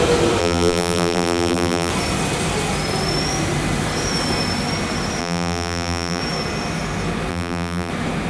Leytonstone Underground Station, London. - Leytonstone Underground Station Platform.
Leytonstone underground station platform. Trains coming and going, station announcements, a regular bleep from the PA system and passing passengers.
London, UK